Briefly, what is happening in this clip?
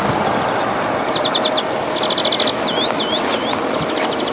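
Small birds chirping and trilling in short, quick runs of high notes, over a faint steady outdoor hiss.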